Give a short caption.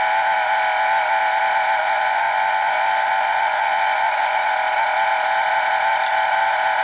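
Handheld electric heat gun running steadily, a whine of fan tones, aimed at the Holley carburettor's automatic choke to warm it so the choke flap opens.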